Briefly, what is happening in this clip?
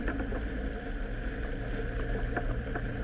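Off-road vehicle engine running at low speed over a bumpy grass track.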